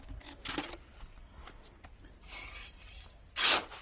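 Scraping and rubbing from screened-off gravel and a bucket being handled, with one short loud clatter about three and a half seconds in.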